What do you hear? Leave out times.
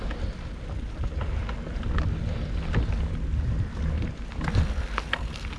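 Mountain bike riding a dirt singletrack: wind rushing over the microphone and a steady low rumble from the tyres on the trail, with scattered sharp clicks and rattles.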